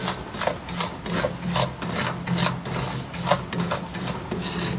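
Wooden spatula stirring coarse salt around a stainless steel wok as it is dry-roasted: faint, gritty scraping strokes, about two a second.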